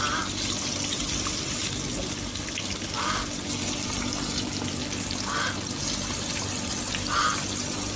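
Fish and malunggay soup simmering in an electric skillet: a steady bubbling hiss, with a few short, louder blubs every two to three seconds.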